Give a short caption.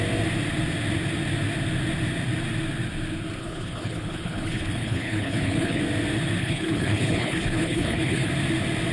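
Yamaha WR250 dirt bike engine running at speed on a dirt trail.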